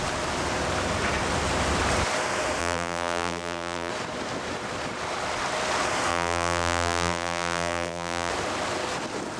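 Strong wind buffeting the microphone over rough sea, with the wash of waves. The heavy low rumble of the wind eases about two seconds in, and a faint steady hum runs underneath.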